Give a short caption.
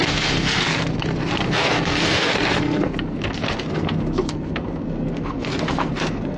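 A thin plastic bag being handled and crinkled.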